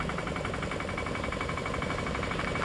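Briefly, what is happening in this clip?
Piaggio Ape three-wheeler's engine running at idle with a rapid, even clatter, growing slightly louder.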